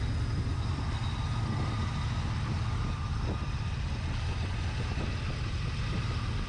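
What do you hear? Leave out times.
1980 Pontiac Trans Am Turbo's turbocharged 4.9-litre V8 idling steadily and sounding pretty good.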